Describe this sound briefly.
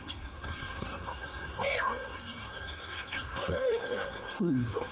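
Caged hens calling: three drawn-out, arching cries.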